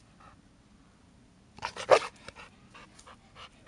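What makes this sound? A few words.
dog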